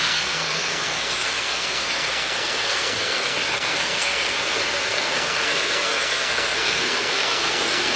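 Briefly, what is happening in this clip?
HO scale model trains running on the layout's track.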